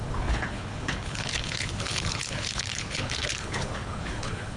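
Irregular crinkling and rustling: a quick, uneven run of crackles over about three seconds, then it eases off.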